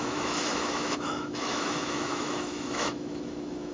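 A man slurping at a forkful of instant ramen noodles: two long, hissing rushes of air, the second ending about three seconds in.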